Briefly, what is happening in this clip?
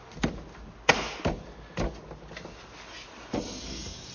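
Plywood drawer bottom sliding down the grooves of a pine drawer box with a rubbing scrape, broken by about nine sharp wooden knocks as the panel is pushed home and the drawer is handled on the workbench.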